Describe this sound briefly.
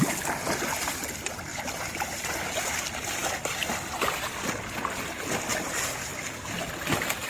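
Hooked giant catfish thrashing and splashing at the water's surface beside a landing net, with water sloshing. The splashes come in irregular bursts.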